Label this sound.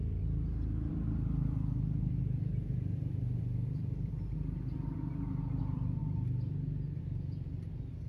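engine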